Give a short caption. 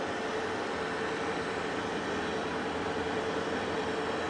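Steady road and engine noise of a moving vehicle heard from inside the cab while driving, an even drone with a constant hum running through it.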